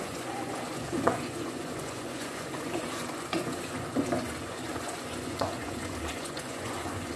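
Thick chicken curry sauce simmering and sizzling in a pot while a wooden spoon stirs through it, with a few short knocks of the spoon against the pot.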